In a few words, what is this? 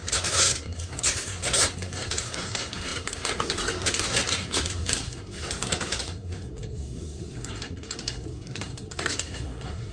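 wrapping paper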